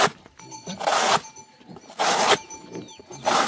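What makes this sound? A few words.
knife chopping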